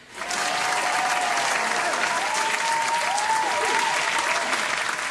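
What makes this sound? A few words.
crowd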